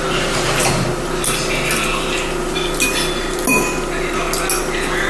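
Metal forks scraping and clinking against ceramic bowls during a meal, with one sharper knock about three seconds in.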